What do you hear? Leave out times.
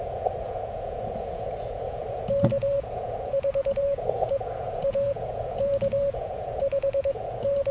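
Elecraft KX3 transceiver sounding Morse code (CW) beeps over a steady hiss of receiver noise.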